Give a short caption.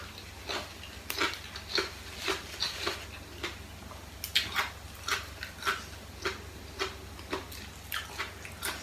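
A person chewing food close to the microphone.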